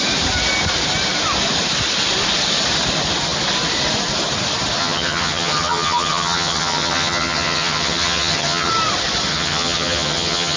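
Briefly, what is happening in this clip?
Burst water main sending a tall jet of water high into the air, heard as a steady rushing hiss of spraying and falling water.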